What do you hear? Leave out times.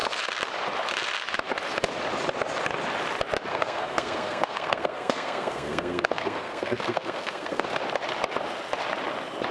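Fireworks crackling and popping continuously: a dense spray of small bangs and fizzing.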